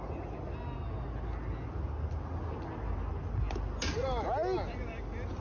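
A baseball pitch smacking into the catcher's mitt with a sharp pop about three and a half seconds in, just after a lighter click, followed at once by a short shouted call from the field.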